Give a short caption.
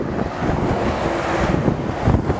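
A convoy of heavy trucks driving past one after another: diesel engines running and tyres on the road, each truck's engine note rising and fading as it goes by.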